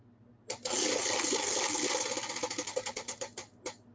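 A spin-to-win prize wheel spinning, its pointer clicking rapidly against the rim pegs. The clicks slow and spread apart until the wheel stops near the end.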